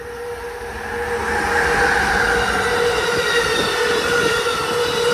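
An Amtrak passenger train hauled by an ACS-64 electric locomotive approaches and passes at speed. The sound builds over the first two seconds, then holds as a steady loud rush and rumble of wheels on rail. A steady whine runs under it, and a higher tone drops in pitch as the locomotive goes by.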